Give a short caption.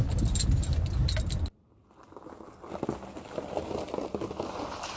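First-generation Honda Ridgeline on an icy trail. Heard first from inside the cab.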